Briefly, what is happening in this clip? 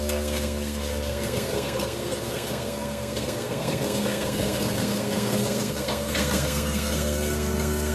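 Kitchen garbage disposal running with a steady motor hum while ice is ground in it to scour it clean, with scattered clicks over hot tap water running into the steel sink.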